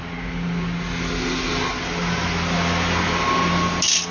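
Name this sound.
motor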